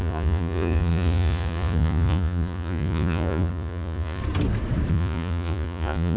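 Steady low rumble aboard a small fishing boat at sea: wind on the microphone and water against the hull, with scattered light clicks and knocks from fishing tackle being handled at the rail.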